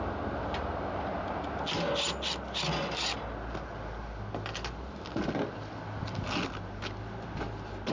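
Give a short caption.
Cordless impact driver backing screws out of a mini-split outdoor unit's sheet-metal cover panel in several short bursts.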